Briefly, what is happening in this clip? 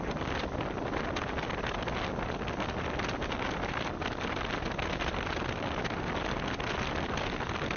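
Steady wind noise on the microphone of a moving motorcycle, with road and motor noise underneath.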